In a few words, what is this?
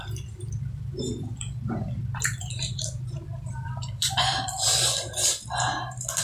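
chewing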